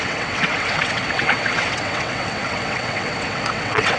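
Shallow river water sloshing and trickling around a wooden gold pan being worked by hand, over a steady wash of flowing water, with small scattered splashes. A single brief sharp sound stands out about four seconds in.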